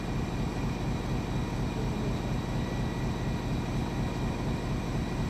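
Steady machinery drone in a diesel power plant's engine hall: a constant low hum with a few faint steady high tones over it, unchanging throughout.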